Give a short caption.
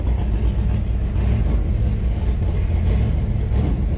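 Factory Five Cobra's V8 idling through side exhaust pipes, a steady deep rumble.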